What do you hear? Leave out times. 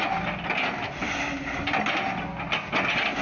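Excavator engine and hydraulics working under load, with a wavering whine, while the bucket chops an oil palm trunk into chips, giving many sharp cracks and knocks of splitting wood.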